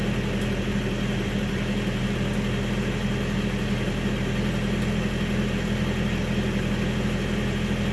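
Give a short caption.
Vehicle engine idling steadily while warming up after a winter cold start.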